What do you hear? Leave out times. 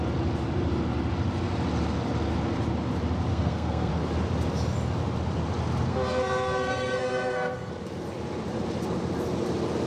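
Diesel freight locomotives approaching and passing, their engines running steadily.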